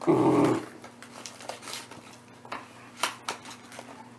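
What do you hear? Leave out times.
Plastic water bottle crackling and crunching as a German Shepherd puppy chews it.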